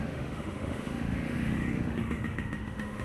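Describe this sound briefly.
A motorcycle engine running close by over steady street noise.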